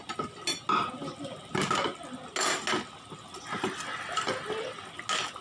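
Steel spoon scraping and clinking against a metal pan as it stirs a thin, watery peanut-chili sauce, in irregular strokes.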